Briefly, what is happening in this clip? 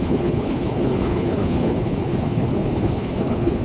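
Steady low rumble inside the cabin of a Boeing 737-500 airliner on the ground, with a fainter even hiss above it.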